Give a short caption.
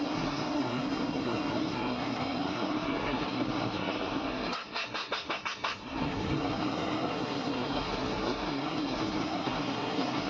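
Bus running on the road, heard from the driver's cab: steady engine and road noise with a constant droning tone.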